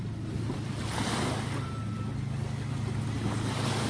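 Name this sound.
waves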